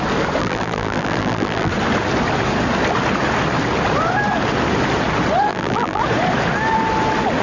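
Fast-flowing river water rushing over rocks, a loud steady rush, with a few faint higher calls over it past the middle.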